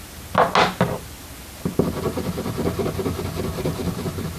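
A quick cluster of sharp clicks a little over half a second in, the loudest sound here, then the soft, steady scratching of a wax crayon rubbed back and forth on paper.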